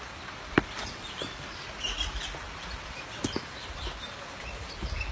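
Small birds chirping in short calls over the steady rush of a waterfall, with a single sharp click about half a second in.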